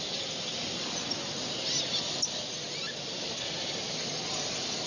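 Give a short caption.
Chorus of many caged canaries and finches singing and chirping at once: a steady high twittering.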